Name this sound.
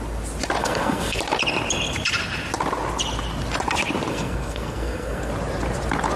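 tennis ball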